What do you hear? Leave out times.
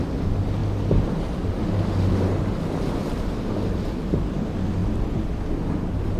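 Outboard engines of center-console boats running hard through rough inlet chop.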